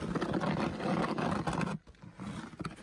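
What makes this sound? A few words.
snow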